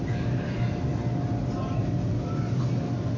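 Steady low drone of the electric blower fans that keep the inflatable bounce house and slide inflated.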